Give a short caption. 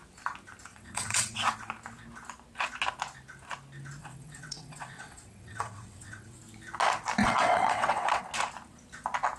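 3D-printed plastic gears and frame parts of a wind-up toy car being handled and fitted together: scattered light clicks, taps and rattles.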